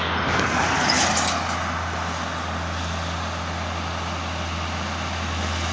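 Heavily loaded diesel cargo truck driving past with its engine under load: a steady low engine drone mixed with road noise, swelling a little about half a second in.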